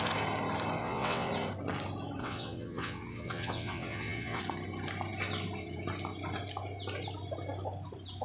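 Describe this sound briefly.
Insects buzzing steadily with a high-pitched drone, with faint bird calls now and then.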